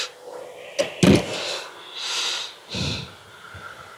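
A few short breaths or sniffs close to the microphone, with one sharp knock about a second in, the loudest sound.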